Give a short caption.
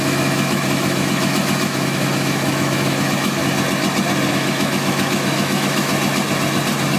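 Diesel engine of a Valtra pulling tractor idling steadily, with no revving.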